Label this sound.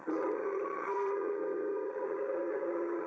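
steam whistle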